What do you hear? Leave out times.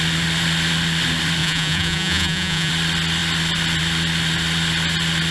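Single-engine Cessna's piston engine and propeller running at takeoff power through the grass-strip takeoff roll and climb-out: a loud, steady drone with wind rush over the fuselage.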